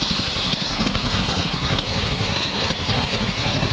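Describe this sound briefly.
Homemade engine-driven circular sawmill running steadily, its large blade turned by V-belts, ripping sengon logs into boards. The engine's even firing and the blade's cutting noise are constant and unbroken.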